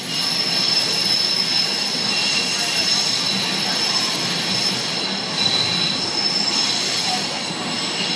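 Toronto subway train running through a tunnel, heard from inside the car: a steady loud rumble of wheels on rail, with high thin squealing tones from the wheels running through it.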